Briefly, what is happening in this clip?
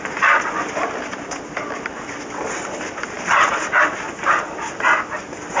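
Staffordshire terrier breathing hard in quick noisy huffs while spinning after her tail.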